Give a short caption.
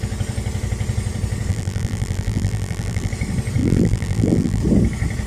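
A small engine running steadily with a low, even pulse, unchanging throughout.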